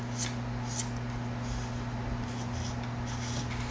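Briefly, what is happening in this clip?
Sandpaper rubbed by hand over the painted end of a fishing rod blank in quick repeated strokes, scuffing the paint so epoxy will grip.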